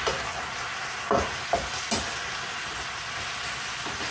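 Sliced mushrooms sizzling steadily in oil in a frying pan while a spatula stirs them, with four short scrapes and taps of the spatula against the pan in the first half.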